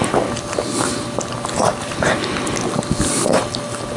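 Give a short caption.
Maltese mother dog licking and mouthing her newborn puppy to clean it: irregular wet licking clicks and smacks, a few of them louder.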